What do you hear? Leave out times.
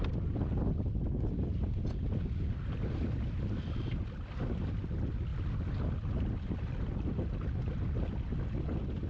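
Steady wind buffeting the microphone aboard a Scruffie 16 wooden sailing dinghy under way, with water washing along the hull.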